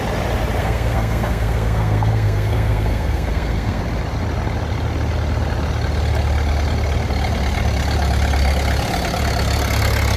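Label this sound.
tractor engine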